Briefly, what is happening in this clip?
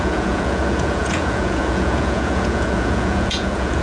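Steady mechanical hum of a running appliance such as a room fan.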